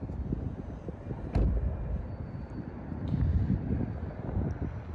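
A car door, the Volvo XC90's driver's door, shut once with a single solid thud about one and a half seconds in, over a steady low outdoor rumble.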